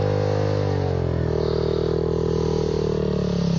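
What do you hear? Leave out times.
Honda Grom's small single-cylinder engine revving up and easing off a couple of times as it pulls away in gear.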